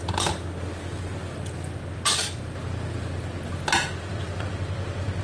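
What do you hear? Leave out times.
Metal spoon clanking against a stainless steel wok as spareribs are stirred and tossed.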